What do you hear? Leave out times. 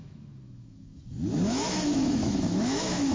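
A Lamborghini sports car engine revving.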